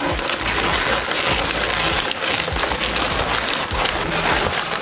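Inflated latex modelling balloons (260s) rubbing and squeaking against each other and the hands as a white balloon is pulled across and tied on. It makes a dense, continuous run of small crackles.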